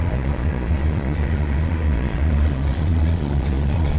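Freight cars of a Norfolk Southern mixed freight train rolling past, a steady low rumble of steel wheels on rail, with a few light clicks in the second half.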